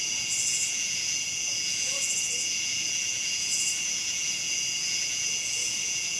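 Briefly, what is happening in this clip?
Steady night chorus of crickets and katydids (cha chas) singing together.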